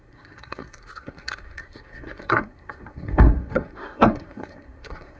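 Handling noises around a car seat: rustling and small clicks and knocks, with two loud thumps a little under a second apart in the second half.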